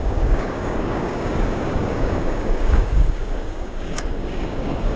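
Surf washing onto the beach, with wind buffeting the microphone in a heavy low rumble. A brief sharp click about four seconds in.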